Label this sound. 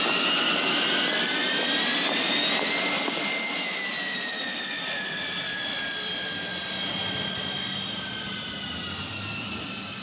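jet engine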